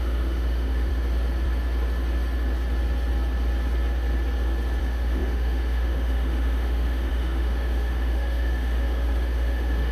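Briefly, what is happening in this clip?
Mitsubishi FA-20 CNC wire EDM machine running.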